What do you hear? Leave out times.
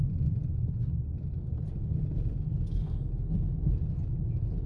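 Steady low rumble of a car's engine and tyres, heard from inside the cabin while driving along a road.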